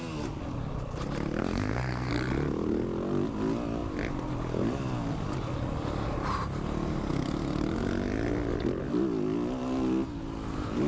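Motocross bike engine heard on board, revving up and dropping back again and again as the throttle is opened and shut and the gears change.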